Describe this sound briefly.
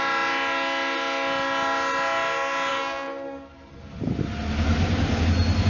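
Diesel locomotive air horn sounding two long blasts and a shorter third, the opening of a grade-crossing signal, as the locomotive approaches. After the horn stops, the locomotive's diesel engine and wheels are heard running as it draws near.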